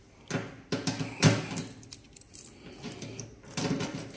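A key being handled and worked into the lock of a metal turnstile column's cover: light metallic jingling and several sharp clicks, with a quiet spell in the middle and a cluster of clicks near the end.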